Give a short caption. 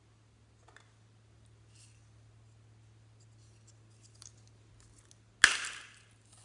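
Crisp crackling and snapping of a small soft-plastic packet being handled and worked open.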